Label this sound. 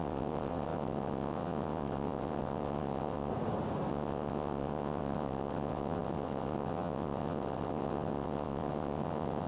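aircraft noise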